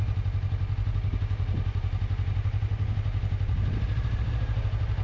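Suzuki V-Strom 250 motorcycle engine running steadily, a loud, even low rumble.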